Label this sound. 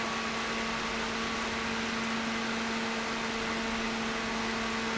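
PC fan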